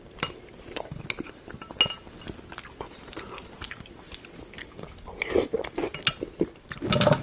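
Close-miked chewing and mouth sounds of a man eating soft, stew-like food by the spoonful, with small clicks of a metal spoon against a glass bowl. There are a few louder smacks near the end.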